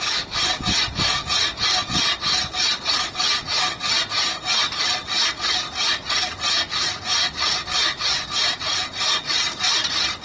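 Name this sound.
bow saw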